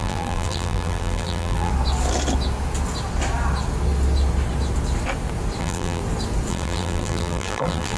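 A steady low hum, with faint short high chirps now and then and a single sharp click shortly before the end.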